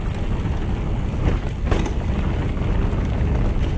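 Wind buffeting a mountain bike's handlebar-mounted action camera microphone at speed, over the rumble of tyres on a rough dirt track. A couple of brief rattles from the bike come about one and a half and two seconds in.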